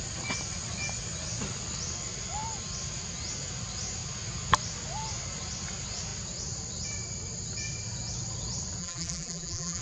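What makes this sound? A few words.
insects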